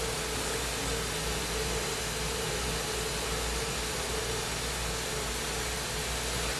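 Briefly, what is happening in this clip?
Steady hiss and rush of a glassblower's bench torch burning, over the even hum of shop ventilation.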